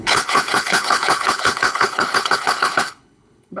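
A G&G ARP 556 2.0 airsoft electric rifle, fitted with an ETU and a speed trigger, fires a rapid string of about twenty shots at roughly seven a second. The string stops abruptly about three seconds in.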